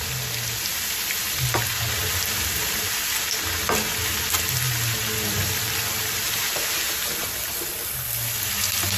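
Lauki and gram-flour kofta balls deep-frying in hot oil in a frying pan: a steady sizzle with small crackles. A few sharp clicks come over it, the loudest about three and a half seconds in.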